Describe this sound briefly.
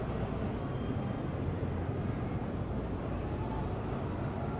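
Steady low outdoor background rumble, even in level throughout, without any distinct event standing out.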